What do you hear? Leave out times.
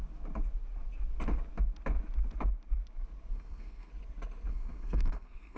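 Gravity luge cart rolling fast down a concrete track: a steady low rumble from the wheels and wind on the microphone, with several sharp knocks as the cart jolts over the track.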